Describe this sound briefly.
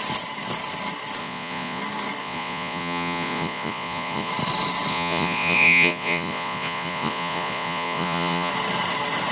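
Wood being worked on a lathe: a tool rubbing and scraping against the spinning wood over a steady hum.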